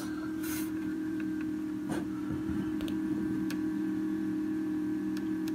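Egg incubator's fan motor humming steadily, with a few scattered light clicks over it.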